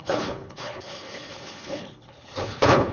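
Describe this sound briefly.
Screws being driven into the sheet-metal frame of a Samsung dryer with a power driver.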